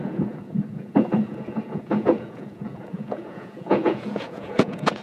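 Keihin-Tohoku line commuter train running, heard from inside the front car: a steady low rumble with irregular sharp clacks as the wheels cross rail joints and points, several in quick succession near the end.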